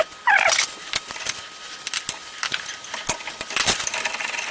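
Metal brake parts clinking and scraping as a worn front brake pad and the caliper bracket are handled, a run of short uneven clicks. A brief falling squeak comes under a second in.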